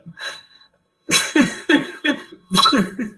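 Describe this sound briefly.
A person coughing: faint short breaths.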